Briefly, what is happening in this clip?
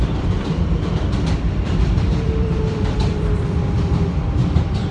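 Kawasaki R160B subway car with Siemens propulsion in motion on elevated track, heard from inside the car: a steady rumble of wheels on rail with scattered clicks over the rail joints. Faint whines that glide slowly in pitch sound now and then over the rumble.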